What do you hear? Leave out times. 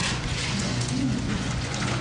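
Pages of a Bible being leafed through, an irregular scatter of short crisp rustles and taps, over a steady low hum and a faint murmur of voices.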